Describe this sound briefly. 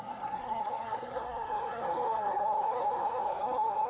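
Toy electric train running on three-rail track.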